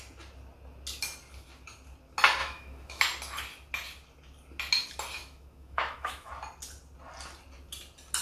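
Chopsticks clinking and scraping against ceramic bowls and side dishes during a meal: a string of short, irregular clinks, the sharpest about two seconds in.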